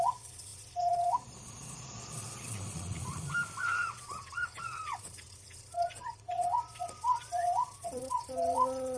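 A string of short animal-like calls: whines and yelps, several holding a tone and then jumping up in pitch, with quicker bending calls in between.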